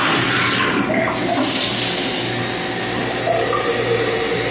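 Water splashing into a stainless steel sink, then a kitchen faucet turned on about a second in, running steadily.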